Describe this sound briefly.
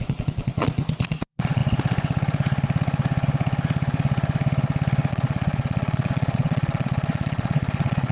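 Homebuilt tractor's engine with a single exhaust, heard close to the pipe.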